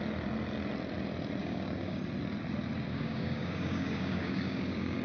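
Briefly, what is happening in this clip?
Several quarter midget race cars' small single-cylinder engines running at racing speed around a small oval, making a steady layered engine drone.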